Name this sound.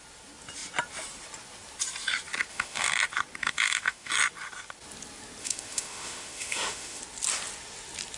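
file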